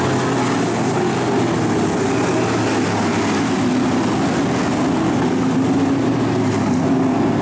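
A pack of pro stock dirt-track race cars' V8 engines running together at racing speed, several engine notes overlapping and wavering as the cars go through the turns.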